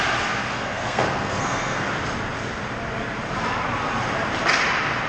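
Ice hockey game sound in an indoor rink: a steady wash of skates on ice and arena noise, with a sharp clack about a second in and a louder one about four and a half seconds in, from sticks or the puck.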